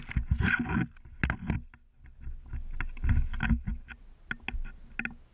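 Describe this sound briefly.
Irregular knocks, bumps and rustling on a camera strapped to a dog as it carries a stick through long grass.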